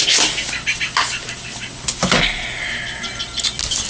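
Tarot cards being shuffled and handled: a few short papery riffles and taps, over a low steady hum.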